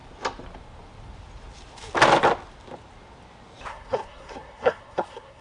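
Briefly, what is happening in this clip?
Wooden table legs and tabletop knocking against a plastic workbench as the legs are unscrewed and handled.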